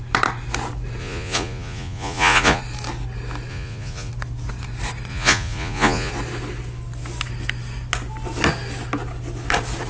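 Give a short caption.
Scattered plastic clicks and scrapes from fingers prying the plastic battery cover off a T-Mobile G2X (LG Optimus 2X) phone, taking some effort.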